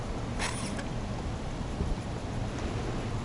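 Two brief rustles, one about half a second in and one near the end, over a low steady rumble.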